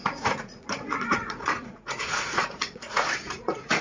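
Cardboard packaging and a plastic tray being handled and pulled apart: scraping and rustling with scattered clicks, and one sharper, louder click about four seconds in.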